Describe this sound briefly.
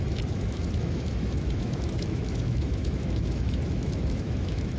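Heavy thunderstorm rain falling steadily.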